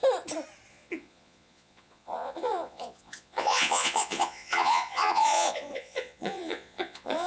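Baby laughing in repeated bursts at a dog eating, a few short bursts at first, then after a brief pause a longer, louder run of laughter from about two and a half seconds in.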